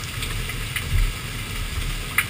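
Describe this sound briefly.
Rainstorm picked up by a rain-spattered camera: a steady, muffled low rumble that swells in uneven gusts, with scattered sharp ticks of drops striking the camera.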